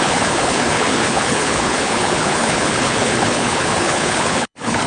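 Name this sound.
stream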